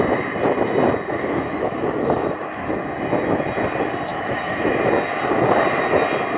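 McDonnell Douglas MD-11F freighter's jet engines running: a steady rumble with a thin, high whine held on a few fixed tones.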